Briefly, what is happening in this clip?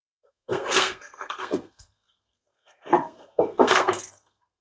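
A nylon backpack being handled: several short bursts of fabric rustling and zipper rasps, with silent gaps between them.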